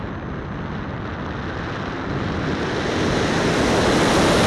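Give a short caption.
Radio-controlled powered glider in flight, heard from a camera on its wing tip.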